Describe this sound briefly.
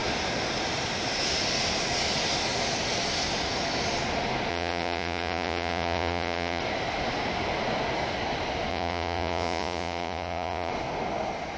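W7 series Shinkansen train departing, running past at speed with a steady rush of motor and wheel noise.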